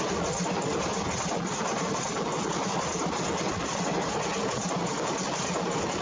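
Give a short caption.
Express train coaches rushing past close alongside on the adjacent track: a loud, steady rumble and rattle of wheels on rails.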